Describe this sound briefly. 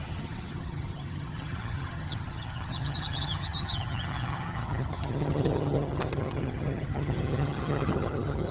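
Wind buffeting the microphone.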